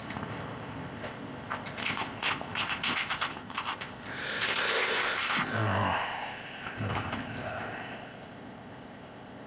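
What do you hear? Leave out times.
Computer keyboard being typed on in separate bursts of key clicks.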